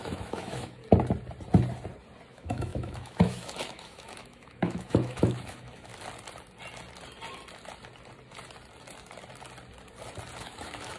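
Packaging being handled: a cardboard shipping box and a plastic mailer bag, with several sharp knocks and rustles in the first half, then softer crinkling of the plastic as fingers pick at the bag's seal.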